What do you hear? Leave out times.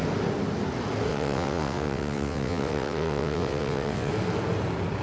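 Several demolition derby cars' engines running hard and revving together, a loud, dense engine noise whose pitch wavers up and down throughout.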